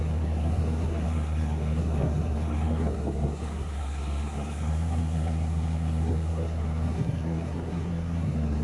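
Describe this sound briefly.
Bulldozer diesel engine, from a Komatsu D51, running steadily under load, its speed rising and falling as it works.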